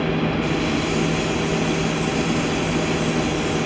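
Airbrush spraying paint in a steady hiss that starts about half a second in, with a steady low hum underneath.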